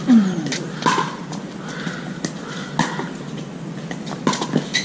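Pickleball rally: paddles striking the plastic ball in sharp pops, starting with the loudest one on the serve just after the start, then a hit about every second or so, and a quicker run of three or four hits near the end.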